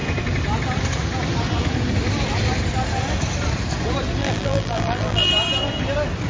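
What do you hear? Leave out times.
Road traffic at a busy junction.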